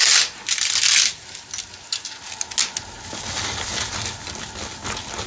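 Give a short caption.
Dry spaghetti snapped by hand into a pot of boiling water.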